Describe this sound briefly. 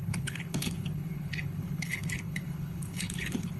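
Knife blade cutting into a bar of soap.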